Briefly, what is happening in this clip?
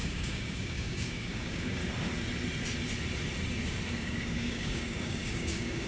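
Intermodal freight train's wagons, loaded with semi-trailers and tank containers, rolling past very slowly: a steady low rumble with scattered faint clicks from the wheels on the rails.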